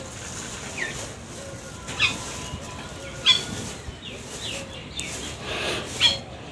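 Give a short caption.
Small birds chirping.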